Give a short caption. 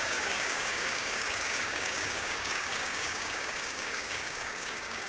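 Crowd applause: many hands clapping in a dense, even patter that slowly fades.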